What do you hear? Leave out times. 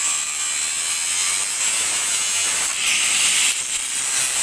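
Electric angle grinder with a cutting disc cutting through a steel T-bar beam: a steady, high-pitched grinding screech.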